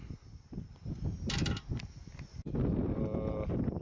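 Wind blowing on the camera microphone, a dense low noise that starts suddenly about two and a half seconds in. Before it there are only quiet scattered knocks and a brief hiss.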